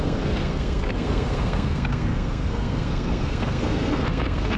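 Vespa scooter riding over a broken, gravelly road: a steady rush of wind and road noise with the scooter running underneath, and a few small knocks as it goes over the rough surface.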